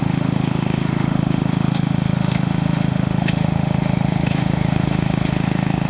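A small engine running steadily at one constant speed, with a few sharp crackles from a wood campfire.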